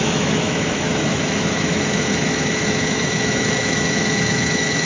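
Steady hum and hiss of machine-shop machinery running, with a steady high whine that joins about two seconds in.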